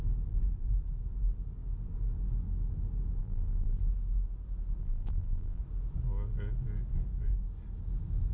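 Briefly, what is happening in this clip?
Steady low road and engine rumble inside a moving Subaru car's cabin, driving on a rain-wet road.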